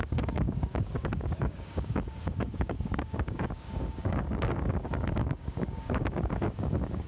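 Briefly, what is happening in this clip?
Hurricane wind buffeting the phone's microphone in constant irregular gusts, with the wash of storm surf and flood water beneath.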